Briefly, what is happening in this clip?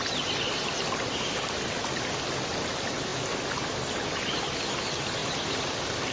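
Steady rain falling on garden plants, soil and wet paving: a dense, even patter of drops.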